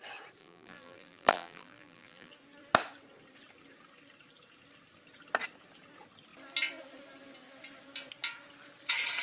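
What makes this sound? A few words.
knife chopping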